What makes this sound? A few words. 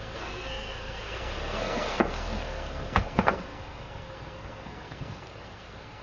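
car engine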